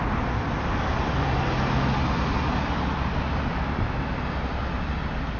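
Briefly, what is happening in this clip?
Steady road-traffic noise.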